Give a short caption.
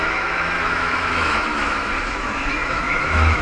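Electric drive of a modified Power Wheels racing kart running along an asphalt track, with a public-address voice in the background.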